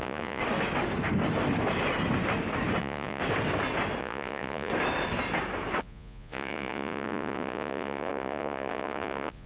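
Southern Pacific freight train rolling by, its wheels clattering over the rail joints. The sound drops out suddenly three times for about half a second.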